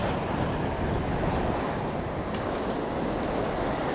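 Steady wind buffeting the microphone over surf washing against rocks, a continuous low rumbling rush.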